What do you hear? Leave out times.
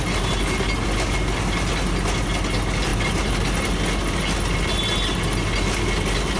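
Motor-driven sugarcane roller crusher running steadily, a loud constant mechanical noise over a low hum.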